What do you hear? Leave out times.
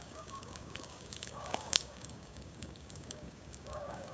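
Wood fire crackling, with sharp irregular pops and snaps.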